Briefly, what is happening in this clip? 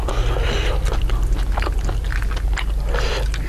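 Close-miked chewing of rice and chicken, with many short wet mouth clicks and smacks over a steady low hum.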